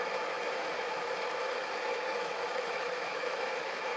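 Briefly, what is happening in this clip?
Power-driven rotary cutter on a workshop machine running steadily while it cuts a tone-hole recess into a bassoon's wooden body, an even mechanical hum with several fixed tones and no breaks.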